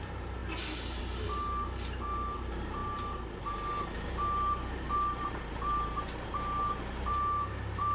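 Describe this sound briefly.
Diesel dump truck backing up.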